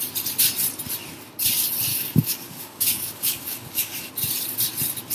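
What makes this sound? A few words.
plastic bag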